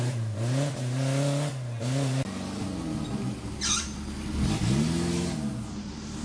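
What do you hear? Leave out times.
Suzuki Jimny's four-cylinder petrol engine revved again and again under load as the 4x4 crawls up a steep, muddy, rocky track, its pitch climbing and falling with each burst of throttle.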